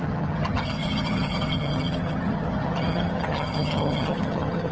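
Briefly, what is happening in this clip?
Heavy diesel engines of two excavators running steadily at work.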